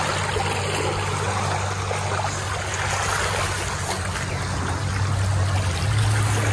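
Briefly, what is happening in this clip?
Shallow seawater lapping and splashing around a swimming dog.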